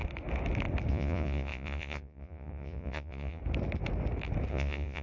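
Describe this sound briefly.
Very strong, gusty wind buffeting the microphone.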